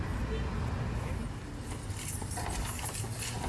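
A car's engine running as it comes up in an open lot, with a sharp knock about two and a half seconds in as its doors are flung open.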